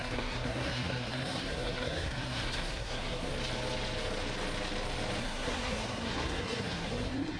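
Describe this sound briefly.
Air ambulance helicopter flying overhead and moving away, its rotor and engine noise steady and loud.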